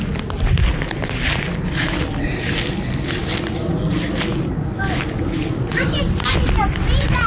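Footsteps on grass and a few handling clicks as someone walks across a lawn, with faint children's voices in the background toward the end.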